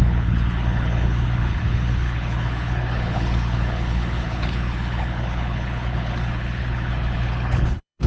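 A motor running with a steady low hum as the dump trailer unloads asphalt millings. The sound drops out briefly near the end.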